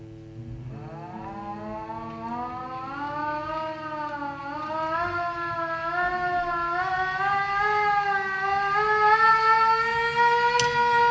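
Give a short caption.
A siren-like wail.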